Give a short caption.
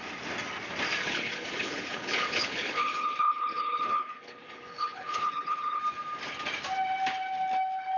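Steel wheels of a 1922 historic tram and its trailer squealing on a tight curve as the cars pass close by: a run of shifting high squeal tones, with clacks and clicks over the rail joints and points.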